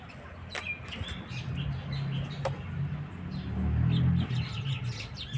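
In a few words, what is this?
meat pounding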